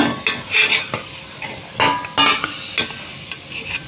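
Jaggery tipped from a glass bowl into a metal pan, with about seven sharp knocks and clinks of bowl and utensil against the pan in the first three seconds before it goes quiet.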